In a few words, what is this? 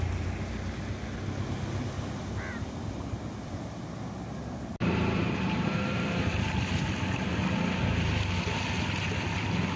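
rain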